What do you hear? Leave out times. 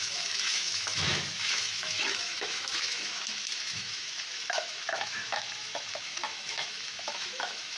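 Chopped mixed vegetables and a freshly added spice paste sizzling as they fry in oil in a pan. A steady hiss runs under it, and a wooden spatula scrapes and knocks against the pan again and again as the mix is stirred.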